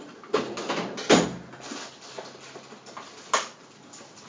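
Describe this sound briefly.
Irregular knocks and clicks of a machinist rummaging for and handling micrometers by hand; the lathe is stopped.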